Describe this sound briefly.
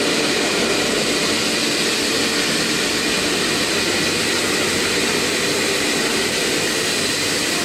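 A PET plastic sheet extrusion line running: a steady mechanical hum and hiss with a few faint, steady whines in it.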